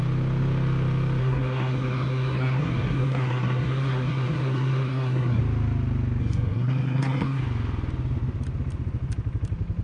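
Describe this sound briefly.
Polaris Sportsman 570 ATV's single-cylinder engine running steadily at trail speed.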